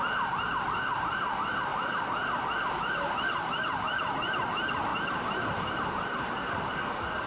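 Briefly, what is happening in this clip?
Siren of an unmarked Metropolitan Police Vauxhall Astra Estate responding through traffic: a rapid warble.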